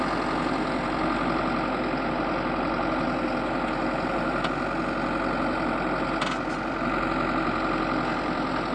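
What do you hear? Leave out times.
Diesel engine of a Manitou MBL 745 HTS backhoe loader running steadily as the machine works.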